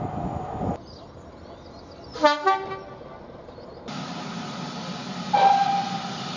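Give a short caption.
Train warning signals in turn.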